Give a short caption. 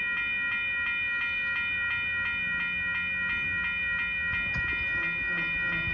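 Railroad grade-crossing warning bell ringing steadily in a fast, even rhythm, set off by a railroad hi-rail truck on the tracks rather than a train.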